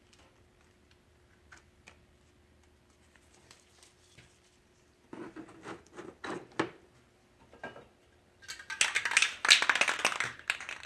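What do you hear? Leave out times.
Aerosol spray paint can: a few clicks and rattles.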